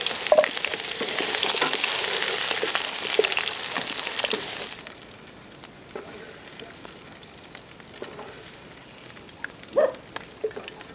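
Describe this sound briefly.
Potato slices frying in hot oil in a pan over a campfire.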